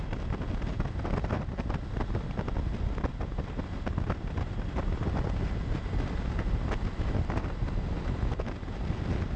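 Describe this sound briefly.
Steady rush of wind over the microphone from a 2016 Honda CB500X motorcycle riding at freeway speed, with road and vehicle noise underneath.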